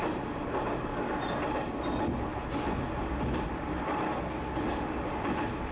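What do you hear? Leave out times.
Kuma River Railway KT-500 diesel railcar running along the line, heard from inside the cab. Steady wheel-on-rail noise with rail-joint clicks runs throughout.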